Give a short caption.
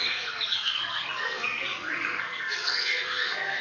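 Bornean murai batu (white-rumped shamas) singing over one another in competition: a continuous, dense chorus of loud whistles and chattering phrases with no pause. Voices murmur underneath.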